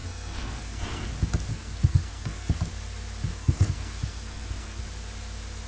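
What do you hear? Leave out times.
Scattered dull thumps from a computer keyboard and mouse being used at the desk, a dozen or so spread irregularly, some in quick clusters. Under them runs a steady low hum.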